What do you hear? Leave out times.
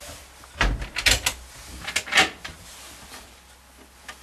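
Wooden cupboard doors and panels in a yacht's mahogany cabin being handled.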